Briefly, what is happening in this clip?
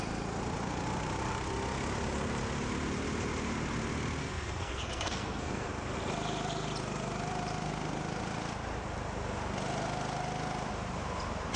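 Go-kart engine running under load, heard from the driver's seat over a steady low rumble. Its pitch rises and falls over and over as the throttle opens and closes through the corners.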